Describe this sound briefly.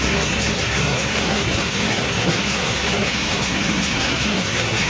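Welger AP 61 small square baler working in straw: a steady, fast, even mechanical clatter from its plunger and pickup, with the towing tractor's engine running underneath.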